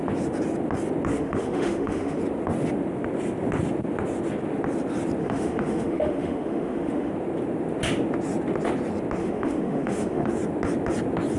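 Chalk writing on a chalkboard: irregular sharp taps and short scratching strokes as an equation is written, over a steady low background hum.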